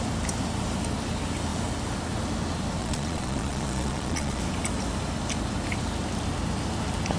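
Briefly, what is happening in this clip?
Food sizzling steadily on a hot grill plate over a low steady hum, with a few faint clicks from a spoon and chewing.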